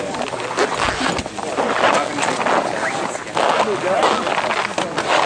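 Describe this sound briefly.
Indistinct voices of people talking, with several louder swells of noise in the first two thirds.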